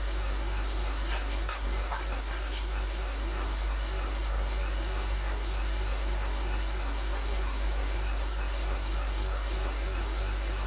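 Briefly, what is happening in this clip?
Steady electrical mains hum with a buzz.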